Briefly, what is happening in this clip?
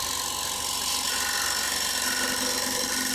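Wood lathe running with a steady whine while a gouge cuts the outside of a spinning heart-shaped sycamore bowl blank.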